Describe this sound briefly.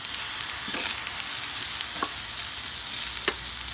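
Fried rice sizzling in a metal wok while a metal spoon stirs and scrapes it against the pan.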